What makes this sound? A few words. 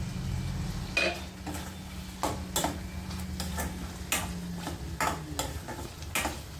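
stirring spoon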